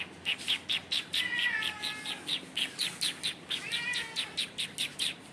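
Animal calls: a rapid run of short, high-pitched chirps, about five a second, with two longer falling cries among them.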